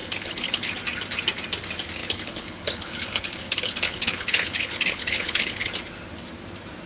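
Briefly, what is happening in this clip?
Wire balloon whisk spun back and forth between the palms in a mug of hot milk and coffee.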